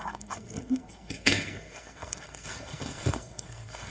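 Paper rustling and crinkling as shredded-paper packing and a newspaper-wrapped plant are handled in a cardboard box, with irregular small crackles and one sharper rustle about one and a half seconds in.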